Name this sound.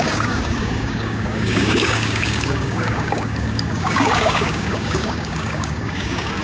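waves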